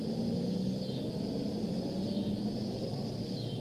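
A car engine idling steadily, a low even hum.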